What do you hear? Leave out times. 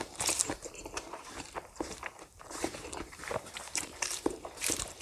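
Close-miked eating by hand: chewing and crunching of mouthfuls in irregular short crackles, along with fingers pressing and mixing rice on a banana leaf.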